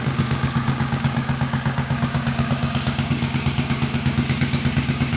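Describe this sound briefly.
Modified Yamada 18 hp single-cylinder four-stroke engine, fitted with an open-bellmouth racing carburettor, running steadily at one speed with an even, rapid pulse.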